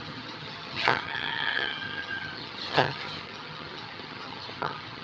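A large kitchen knife slicing vegetables on a bamboo cutting board: three sharp knocks of the blade on the wood, about a second in, at three seconds, and just before five seconds. Just after the first knock, a drawn-out high-pitched call sounds in the background for over a second.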